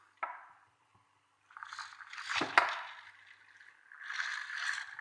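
Hobby servo motors of a homemade robot arm whirring in two bursts as the arm swings, with a sharp knock about two and a half seconds in.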